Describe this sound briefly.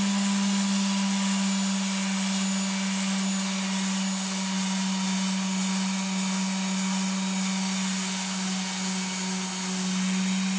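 Electric detail sander with 200-grit paper running against a painted canvas: a constant motor hum with a rough sanding hiss over it.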